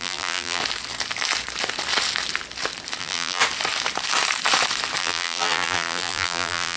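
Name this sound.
bubble wrap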